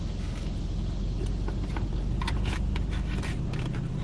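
Steady low hum of a car idling, heard inside the cabin, with a few short clicks and scrapes of a plastic fork against a foam takeout container while eating, mostly in the second half.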